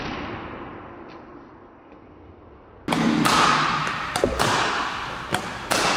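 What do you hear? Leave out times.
Badminton rackets striking shuttlecocks during a fast drill, sharp hits echoing in a large hall.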